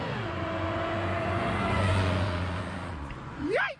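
Supercharged Chevrolet Monte Carlo SS accelerating hard, its engine note with supercharger whine dropping in pitch about a third of a second in and again about two seconds in. It grows louder to about the middle, then fades.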